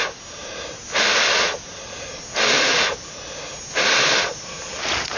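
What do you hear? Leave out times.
A man blowing hard into a bird's nest tinder bundle to coax a char cloth ember into flame: about eighteen forceful breathy blows, the first few long.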